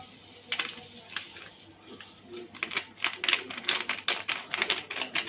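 Jelly-powder packet crinkling as it is shaken and tapped to empty the powder into a saucepan of water: a single sharp click about half a second in, then a fast, irregular run of crackles from about two and a half seconds in.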